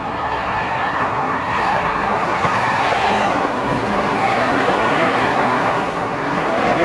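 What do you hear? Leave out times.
Motorway traffic: heavy lorries and cars driving past at speed, the tyre and engine noise swelling and fading as each vehicle goes by.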